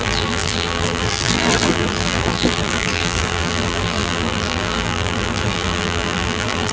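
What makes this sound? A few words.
background ambience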